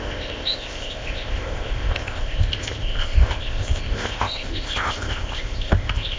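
Outdoor ambience: short, scattered bird chirps over a steady low rumble.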